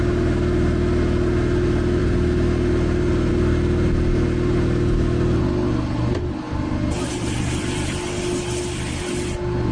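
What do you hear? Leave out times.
Steady motor hum from the sandblast cabinet equipment running.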